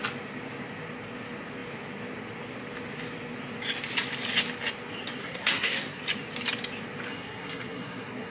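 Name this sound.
eating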